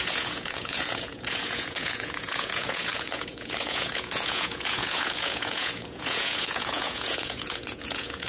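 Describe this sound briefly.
Small clear plastic bags of square diamond-painting drills crinkling and rustling as they are handled and shuffled through.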